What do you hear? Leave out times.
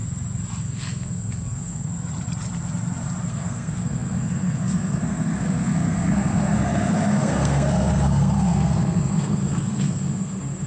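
Insects trilling steadily in two high tones.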